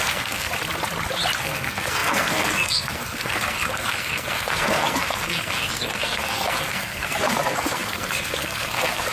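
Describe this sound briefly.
Water trickling steadily through a gap in a mud bank.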